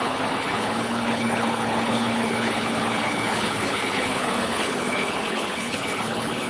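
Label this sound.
truck engine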